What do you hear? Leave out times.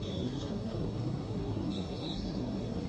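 Steady noise of wind on the microphone and ocean surf, with many short, high seagull calls scattered through it.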